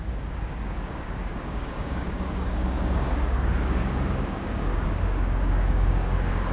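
Road traffic: a vehicle passing on the street, its rumble and tyre noise growing louder over several seconds and then easing slightly.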